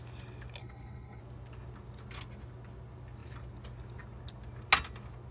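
Hands working inside an open desktop computer case: a few faint clicks of parts and cables being handled, then one sharp click about four and a half seconds in, over a steady low hum.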